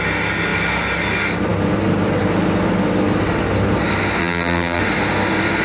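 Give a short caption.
Metal lathe running, spinning a tubewell fan pulley.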